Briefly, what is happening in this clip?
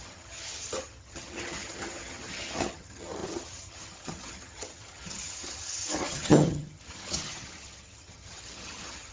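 Off-camera handling noises: steady rustling with several knocks.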